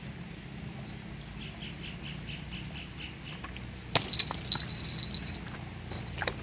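Small birds chirping at the waterside: a quick run of short, evenly spaced high notes about one and a half seconds in, then a louder burst of sharp high chirps about halfway through.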